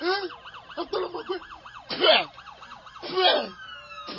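Police siren in a fast yelp, its pitch sweeping up and down several times a second. Five louder, short, indistinct bursts break in over it, about one a second.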